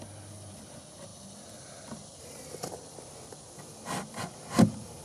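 Wooden beehive lid being lowered gently onto the hive, with a few light knocks of wood on wood about two and a half, four and four and a half seconds in, the last the loudest, over a faint steady hiss.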